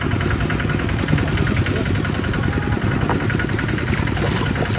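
Small boat's engine running steadily, a fast, even putter.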